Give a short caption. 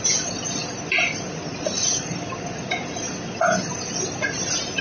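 A spoon stirring in a cooking pot on the stove.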